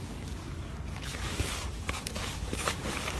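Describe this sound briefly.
Water poured onto fine-ground carp groundbait in a plastic bowl.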